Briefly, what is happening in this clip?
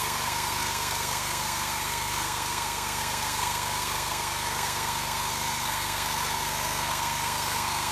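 Small engine of a portable band sawmill idling.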